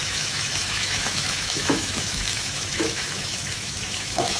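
Hot oil sizzling in a pan of tadka (chana dal, cumin, mustard seeds and curry leaves) with freshly added chopped green chilies: a steady hiss with a few faint ticks.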